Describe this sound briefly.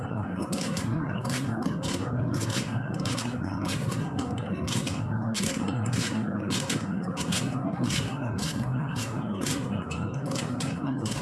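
Small knife scraping the ridged skin off bitter gourds.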